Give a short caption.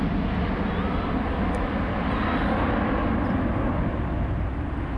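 Boeing 777-300ER's twin GE90 turbofans at departure power passing overhead and climbing away.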